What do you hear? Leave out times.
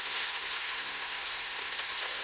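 Shower water pouring down from a pipe along the top of a bamboo shower stall.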